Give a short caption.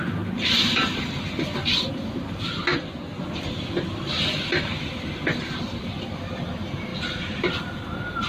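Wooden spatula stirring pork cubes in a stainless steel wok, knocking and scraping against the pan at irregular moments, over a steady sizzle as the pork sautés.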